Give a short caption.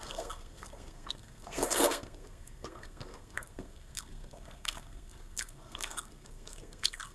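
Close-miked eating sounds: a person chewing and biting.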